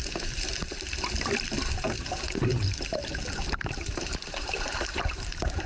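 Water gurgling and crackling around a submerged camera, a steady muffled rumble crossed by many small clicks.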